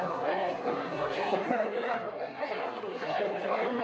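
Crowd chatter: many people talking over one another at once, steady throughout.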